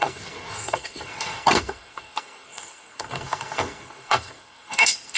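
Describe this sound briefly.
Camping gear being handled on a gravel pitch: a run of sharp clicks, knocks and light metallic clinks.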